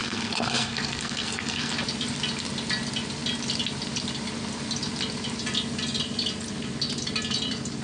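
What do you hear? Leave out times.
Shrimp and corn kakiage tempura deep-frying in hot oil in a cast-iron wok.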